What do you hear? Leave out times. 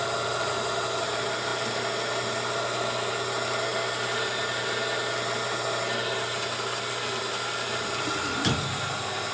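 Milling machine running, its spindle turning a reamer through the valve guide bore of a hit-and-miss engine cylinder head: a steady motor hum with several whining tones.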